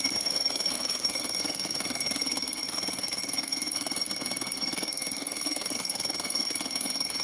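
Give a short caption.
A steady high-pitched tone with several fixed pitches over a hiss.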